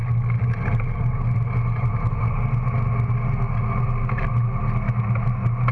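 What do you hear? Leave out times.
Steady droning hum of a Scott dual-suspension bike's rear tyre rolling fast on asphalt, close to the rear-mounted microphone.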